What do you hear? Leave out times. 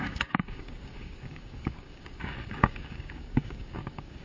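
Low wind rumble on the microphone, broken by a handful of sharp, irregular clicks and knocks.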